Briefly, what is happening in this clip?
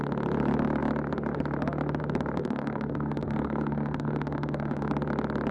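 Outboard motor on a small aluminum jon boat running steadily at trolling speed, a continuous low drone.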